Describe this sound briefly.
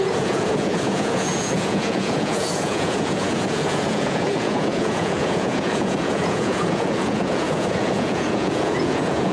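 Cars of a mixed freight train rolling past close by: a steady, loud noise of steel wheels running on the rails, with a few brief, faint high squeaks.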